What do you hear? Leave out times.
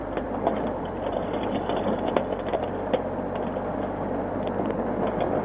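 Motorcycle engine running steadily under a haze of noise, with scattered light clicks and ticks, picked up by a helmet camera microphone.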